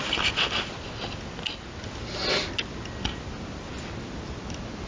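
A person moving about in a small, derelict room: scuffing and rustling, with a sharp click about one and a half seconds in and two softer clicks a little later, then a faint steady hiss.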